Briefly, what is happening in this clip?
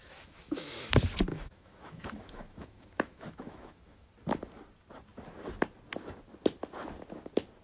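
Finger knuckles cracking.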